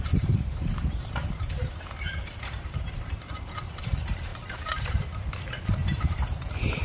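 Team of two draft horses working a field implement: faint hoof falls and clinks of harness and chains, over a low rumble of wind on the microphone. There is a brief hiss near the end.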